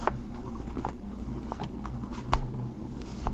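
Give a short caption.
Pen scratching faintly on graph paper as small squares are drawn, with a few light ticks as the pen strokes and lifts, over a steady low hum.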